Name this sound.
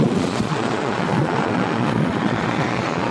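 wind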